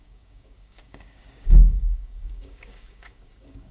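A few faint clicks of small tools being handled on a wooden workbench, with one dull, deep thump just under two seconds in.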